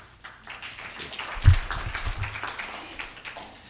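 Audience applauding, dying away toward the end, with a single low thump about one and a half seconds in.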